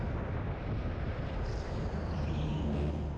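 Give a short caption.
Go-kart driving at speed, heard from onboard: a steady, loud mix of motor and track noise.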